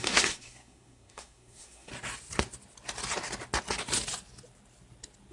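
Stiff coffee-dyed paper pages of a ring-bound journal being turned by hand: faint, scattered paper rustles with a few short ticks.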